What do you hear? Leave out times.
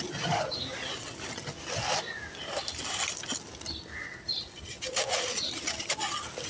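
Dry red sand-and-cement chunks crushed and crumbled by hand, grit and small stones pattering down in an uneven stream of gritty crackles and clicks.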